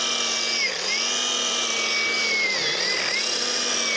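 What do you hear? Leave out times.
Multi-tool's pole chainsaw attachment running while cutting overhead branches.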